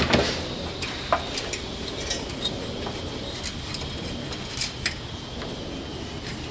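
Scattered light clinks and taps as a battery cable is fed through a lawn tractor's steel frame channel by hand, the cable and its terminal knocking against the metal.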